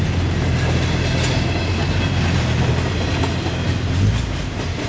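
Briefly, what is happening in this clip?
Freight train cars rolling past, a steady rumble and wheel-on-rail noise.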